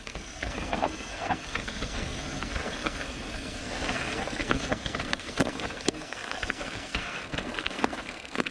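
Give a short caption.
Mountain bike, a Calibre Sentry, riding a rough dirt trail at speed: tyres rumbling over the ground and the bike rattling, with many sharp knocks.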